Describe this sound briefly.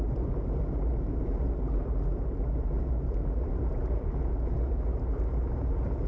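Steady low rumble of wind buffeting the microphone on a fast bicycle ride, with road and tyre noise underneath.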